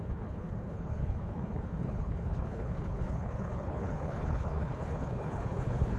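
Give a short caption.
Wind buffeting the microphone.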